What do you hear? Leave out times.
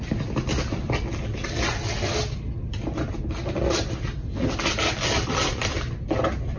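Wrapping paper being torn off a gift box, with tissue paper rustling, in a string of short rips and crinkles.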